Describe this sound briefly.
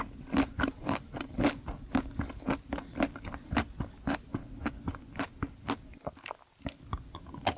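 Close-miked biting and chewing of a chocolate-coated Magnum ice cream bar. The hard chocolate-and-nut shell cracks and crunches in many quick, sharp clicks.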